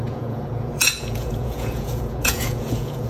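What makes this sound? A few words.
spoon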